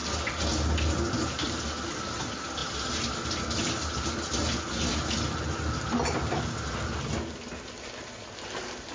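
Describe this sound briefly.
Fish soup bubbling in a stockpot and chopped tomatoes sizzling in a frying pan on the hob: a steady crackle of many small pops.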